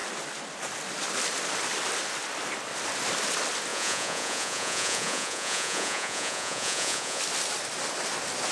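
Steady rushing hiss of water along the hull of a sailboat under full sail, with wind blowing across the microphone.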